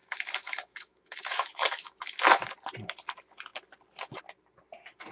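Foil wrapper of a 2016 Gypsy Queen baseball card pack being torn open and crinkled by hand. It is a run of irregular crackles and rips, loudest about two and a half seconds in, thinning out over the last two seconds.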